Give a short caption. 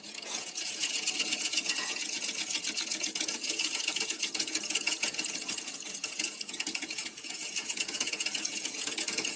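Wire whisk beating a wet yogurt and gram-flour batter in a stainless steel bowl: a fast, even run of clicking and scraping of the wire against the metal.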